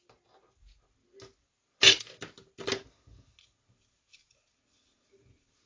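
Rustling and scraping of a paper card panel and linen twine being handled on a cutting mat as the twine is wrapped and tied, with two louder scrapes close together near the middle.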